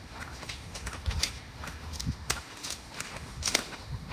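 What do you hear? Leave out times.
Footsteps on a wet, slushy road: a run of faint, irregular steps and small clicks over a low rumble.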